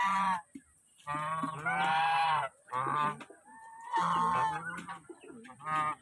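Domestic geese honking: a run of six or seven honks, each about half a second to a second long, coming roughly once a second.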